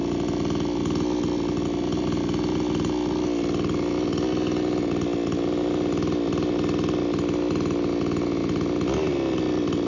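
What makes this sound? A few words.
chainsaw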